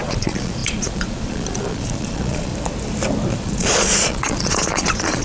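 Close-up eating sounds of a sushi roll: a bite a little past three and a half seconds in, then chewing with small clicks.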